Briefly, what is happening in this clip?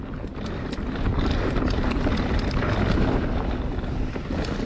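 Mountain bike rolling fast down a dirt singletrack: wind rushing over the helmet-camera microphone and tyres on dirt.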